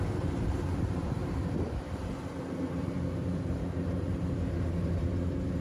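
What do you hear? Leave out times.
Kubota DC-105X rice combine harvester running while it harvests: a loud, steady drone of its diesel engine and threshing machinery, shifting in pitch a few times.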